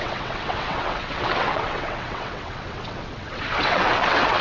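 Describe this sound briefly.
Small waves washing in on a beach, each swelling into a hiss and falling away.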